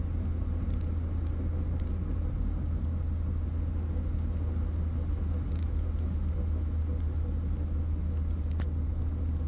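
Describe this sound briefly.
Car driving on the road: a steady low engine and road rumble whose engine note rises slowly.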